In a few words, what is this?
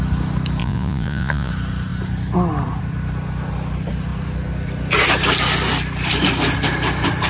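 spray wand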